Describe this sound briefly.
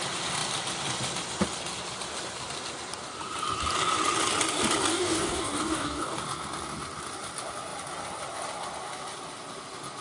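Battery-powered Plarail toy train, a full-length 323 series set, running on plastic track with a steady whir of its small motor.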